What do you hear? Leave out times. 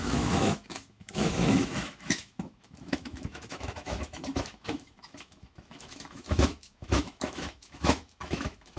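Box cutter slitting the packing tape on a cardboard shipping box, with irregular scrapes, taps and rustles as the cardboard is handled.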